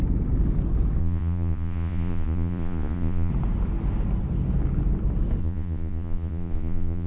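A deep, steady machine-like rumble in a dark ambient soundscape. It cuts in at the very start, with a low hum running beneath it.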